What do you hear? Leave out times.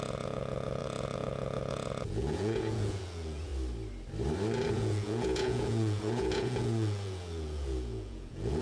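Audi S3 8V facelift's turbocharged 2.0-litre four-cylinder through a stainless Scorpion exhaust.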